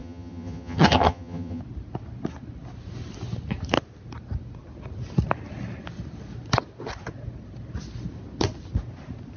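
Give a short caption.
Fingers poking and pressing into fluffy slime, making irregular sticky clicks and small pops.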